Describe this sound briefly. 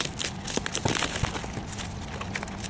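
Packaging being unwrapped by hand: paper and cardboard crinkling and rustling, with tearing of packing tape, in irregular rustles and sharp clicks.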